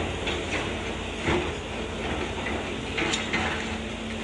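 Volvo hydraulic excavator's diesel engine running steadily during demolition. Clanks and knocks of the bucket and concrete rubble sound over it, the loudest about one and a half seconds in and again just past three seconds.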